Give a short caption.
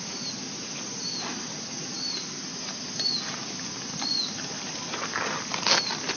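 Sika deer eating a cracker from a hand.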